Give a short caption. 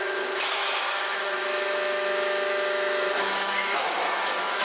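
QFT5-20 semi-automatic hydraulic concrete block machine running through its cycle: a steady hydraulic whine with sharp metal clanks and knocks of the mould and pallets.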